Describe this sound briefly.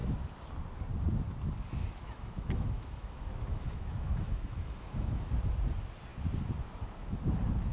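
Wind buffeting the microphone, a gusty low rumble.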